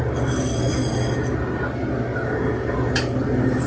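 Case-coding conveyor running with a steady low hum while a carton passes the printheads. A faint high-pitched whine comes in just after the start and stops about one and a half seconds in, and a single sharp click comes about three seconds in.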